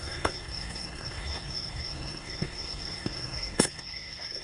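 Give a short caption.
Night-time chorus of crickets and other insects, a steady pulsing trill high in pitch.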